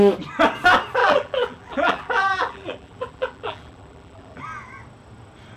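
A man laughing out loud in a run of short bursts lasting about three seconds, then a brief faint vocal sound near the end.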